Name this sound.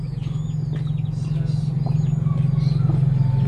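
vehicle engine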